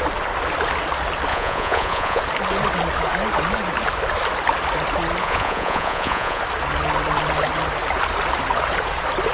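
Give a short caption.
Steady, even rushing of water.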